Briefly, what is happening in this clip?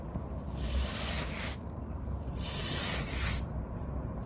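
Stiff-bristled push broom sweeping dirt and leaves across block paving, its bristles scraping the bricks.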